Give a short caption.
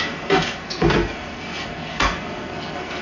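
Kitchen clatter.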